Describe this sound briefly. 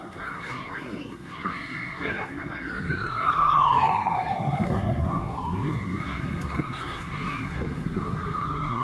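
Siren wailing in long slow sweeps.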